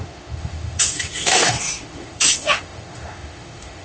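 Aluminium pressure cooker being handled: a sharp metal clank, then about four more knocks and a scrape over the next three seconds.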